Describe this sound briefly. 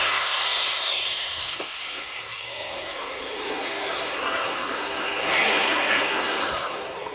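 Electric orbital sander running against charred wood boards, its whine and the grit on the wood rising and falling in level as it is pressed and moved.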